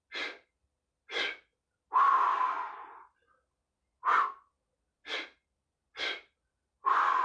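Heavy, rhythmic breathing of a man working through kettlebell thrusters. Each rep brings a few short, sharp breaths about a second apart, then one long, hard breath. This cycle is heard twice.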